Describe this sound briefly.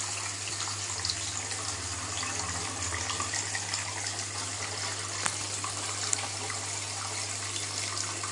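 Aquarium water running and trickling steadily, with a constant low hum under it, the sound of the tank's filtration or aeration.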